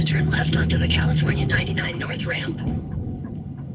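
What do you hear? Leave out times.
An indistinct voice over the steady road noise inside a moving car's cabin.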